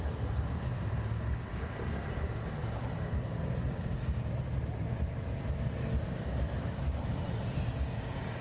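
Steady low rumble of idling car engines.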